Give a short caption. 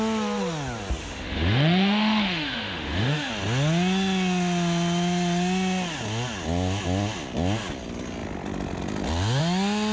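Stihl two-stroke chainsaw cutting black poplar in repeated full-throttle bursts. The engine note climbs quickly to a high, held pitch, dips slightly under load, and falls back toward idle between cuts.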